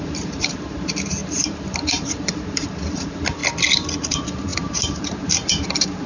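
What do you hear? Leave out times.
A pick scratching and clicking faintly inside an injector bore of a BMW N54 aluminium cylinder head, scraping out stuck debris and deposits.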